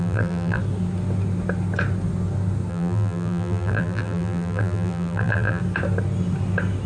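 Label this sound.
pastry brush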